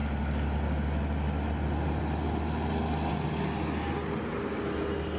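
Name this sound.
bus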